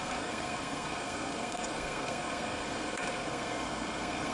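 A few small clicks and taps as a soldering iron tip and fingers work a component on a circuit board, the sharpest about three seconds in, over a steady electrical hum.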